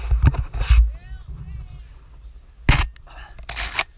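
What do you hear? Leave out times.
Airsoft AK-style rifle firing.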